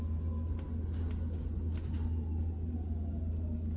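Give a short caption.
Cabin sound of a BYD ADL Enviro200 electric bus under way.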